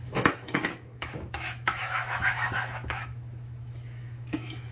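A cooking utensil scraping and knocking against a nonstick frying pan as eggs are scrambled: a run of sharp clicks and taps, with a longer stretch of scraping about two seconds in. A steady low hum runs underneath.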